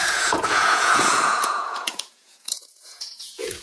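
A trading card sliding into a rigid clear plastic toploader, plastic rubbing and scraping for about two seconds, then a few light plastic clicks and taps.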